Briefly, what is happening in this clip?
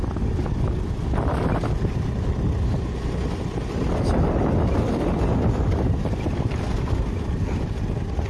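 Motor two-wheeler being ridden over a rough dirt road: the engine runs under a steady, heavy rush of wind buffeting the microphone.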